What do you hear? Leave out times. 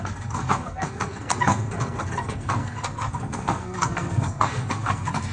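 A horse's hooves clip-clopping steadily as it pulls a carriage, with the metal carriage rattling and rolling along.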